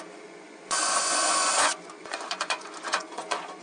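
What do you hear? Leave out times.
Galvanized sheet-metal brackets being handled and fitted on a steel workbench: scattered metallic clinks and knocks, with several short bursts of noise.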